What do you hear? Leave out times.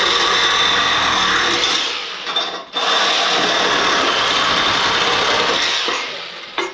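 Reciprocating saw (Sawzall) cutting through the metal exhaust on a small engine, running steadily.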